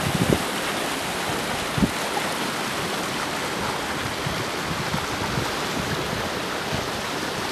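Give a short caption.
Water rushing out of a small stone weir's outlet pipes into a stream, a steady rush.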